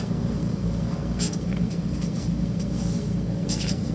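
Marker writing on paper in a few short strokes, faint, over a low steady hum.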